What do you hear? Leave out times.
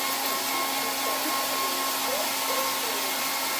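Steady whine and hiss of an electric motor running, with faint voices underneath.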